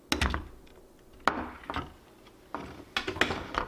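Handling noise from an opened DJI Phantom 3 Standard remote controller's plastic case as small antenna cable connectors are pressed onto its circuit board with a small screwdriver: a run of irregular sharp clicks and knocks.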